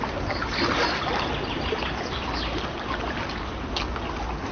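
Running water trickling and babbling steadily, like a small stream, with a few short sharp clicks near the end.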